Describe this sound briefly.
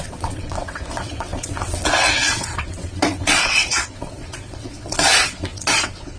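Metal spoon stirring thick corn and tapioca-pearl pudding in a stainless-steel saucepan, scraping against the pot.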